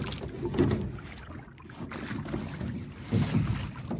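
Water gurgling and splashing around a rowboat as it is rowed, swelling and fading unevenly with the oar strokes.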